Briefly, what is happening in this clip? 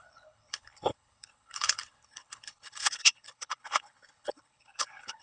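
Paper, cloth and a plastic bag rustling and crinkling as they are handled, with many scattered small clicks and brief rustles.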